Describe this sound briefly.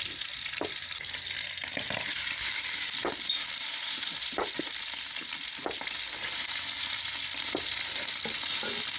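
Bacon sizzling steadily in a skillet over a kamado grill.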